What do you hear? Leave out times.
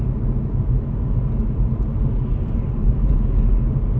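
Road and engine rumble inside the cabin of a 2016 Vauxhall Corsa 1.4-litre manual, steady and low, as the car speeds up from about 13 to 28 mph.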